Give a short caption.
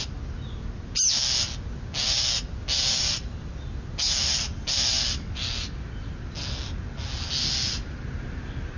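Crows cawing again and again.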